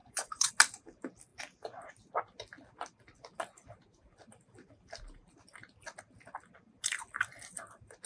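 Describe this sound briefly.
Close-miked eating: biting and chewing spicy, sauce-coated enoki mushrooms and seafood, with irregular mouth smacks and crunches.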